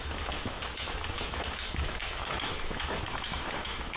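Footsteps on a hardwood floor: a Rhodesian Ridgeback's claws clicking irregularly, along with a person's shoes stepping as they walk together.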